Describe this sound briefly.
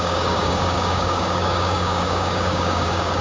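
Off-road vehicle's engine running steadily along a dirt trail.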